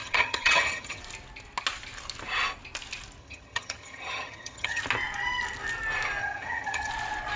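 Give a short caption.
A rooster crowing several times, with clucking between the crows. Sharp clicks and scrapes of a utensil and jelly cubes on a metal tray come in between.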